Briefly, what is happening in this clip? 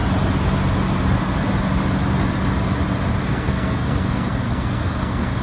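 New Holland TX68 combine harvester's diesel engine running steadily at idle, a low, even hum.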